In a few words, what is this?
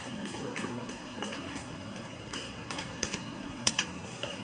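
clicks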